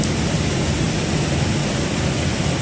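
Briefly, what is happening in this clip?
Steady rushing background noise, with a few faint metallic ticks from a hand ratchet turning the socket on the motor pulley's bushing bolts.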